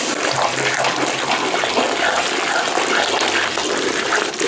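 Liquid poured into a large aluminium pot of flour and ghee as it is stirred with a wooden spoon: a steady wet pouring and sloshing with small crackles while the mixture turns to batter.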